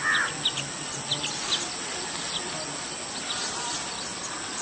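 Insects droning steadily on a thin high tone, with short faint chirps scattered over it.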